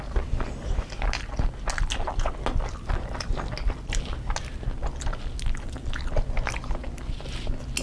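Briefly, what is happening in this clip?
Two people biting and chewing food close to the microphones in an eating-show recording, with many short crunchy clicks throughout.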